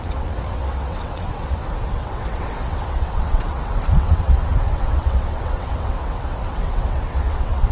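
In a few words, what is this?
wind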